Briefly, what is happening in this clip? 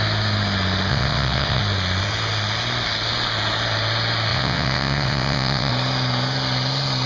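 John Deere diesel tractor pulling a weight-transfer sled, its engine running hard under load with a steady note that slowly sinks in pitch as the sled bogs it down.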